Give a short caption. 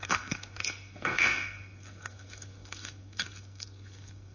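Hands opening a plastic tub of glossy glitter slime and pulling and stretching the sticky slime.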